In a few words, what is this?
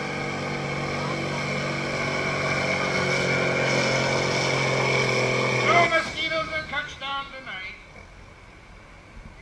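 tractor engine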